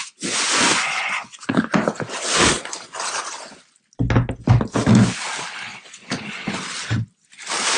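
Plastic bubble wrap crinkling and rustling in irregular bursts as it is pulled off an aluminium carrying case, with a few dull knocks about four to five seconds in.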